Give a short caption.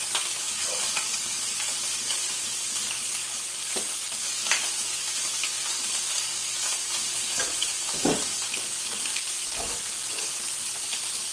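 Beef short ribs searing in butter in a hot cast-iron skillet, a steady sizzle, with a few brief knocks and clicks.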